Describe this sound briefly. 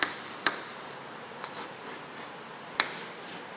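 Chalk writing on a chalkboard: sharp taps and light scratches as letters and a ring are drawn.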